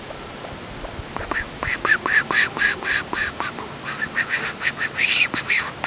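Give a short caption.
Ruffed grouse giving a rapid run of short, sharp 'putt' notes, the call it makes when alarmed or agitated.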